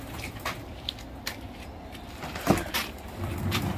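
Small casters of a wheeled dolly rolling over a concrete path under a heavy flat-packed cabinet box, a low rumble with scattered clicks. A sharp knock comes about two and a half seconds in, and the rolling rumble grows louder near the end.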